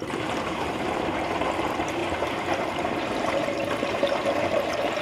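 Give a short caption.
Copepod culture water poured from a culture bag through a fine sieve set in a bucket.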